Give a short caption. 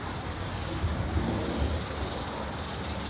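Bombardier Global 5000 business jet's twin rear-mounted Rolls-Royce BR710 turbofans at takeoff thrust as it climbs away just after liftoff: a continuous rushing rumble that swells and eases several times.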